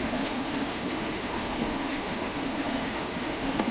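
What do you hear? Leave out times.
A steady, high-pitched drone of forest insects.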